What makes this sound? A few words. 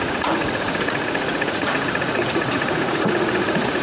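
clicks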